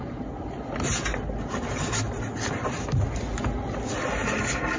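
Handling noise from a Sharp VL-E630 camcorder being turned over by a gloved hand: the body rubbing and scraping, with light clicks and one sharper knock about three seconds in.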